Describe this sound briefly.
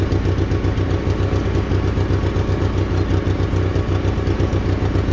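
Case 1816C skid steer's gas engine running steadily.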